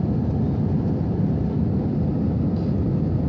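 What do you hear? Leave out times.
Steady roar of a jet airliner's engines and airflow heard inside the passenger cabin during the climb after takeoff, with a faint steady hum running through it.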